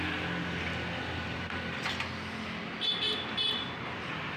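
Honda TMX 125 Alpha's single-cylinder four-stroke engine idling steadily during a tune-up. About three seconds in come two short, high toots.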